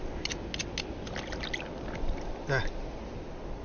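Back of a knife blade scraping barnacles off mussel shells: a run of short, sharp scratchy clicks over a steady low rumble.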